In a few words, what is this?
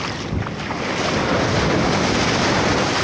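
ocean waves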